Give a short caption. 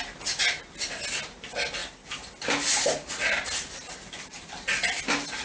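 Dog nosing in the plastic funnel of an iFetch automatic ball launcher, making scattered light plastic clicks and knocks.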